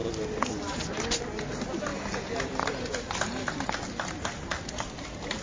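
Low chatter of a small outdoor crowd of fans, voices talking over one another without pause, with scattered light clicks.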